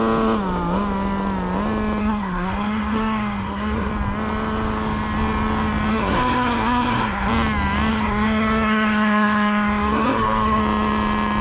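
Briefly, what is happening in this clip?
Kyosho FW06 1/10 nitro RC touring car's small glow engine running as the car drives.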